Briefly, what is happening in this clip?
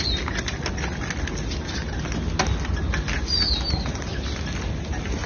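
Clicking and rattling of a wire-and-wood songbird trap cage as it is handled, with wing flutter from the small bird inside. A few short, high, falling chirps come through.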